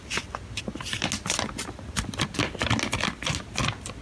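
A square sheet of origami paper being folded corner to corner into a triangle and lined up in the hands, crinkling and crackling in a quick, irregular run of short sharp sounds.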